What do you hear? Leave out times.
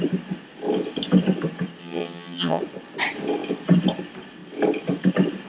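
Ashford Traveler single-treadle spinning wheel running as it is treadled, the drive wheel and flyer turning: a run of irregular short knocks and clicks.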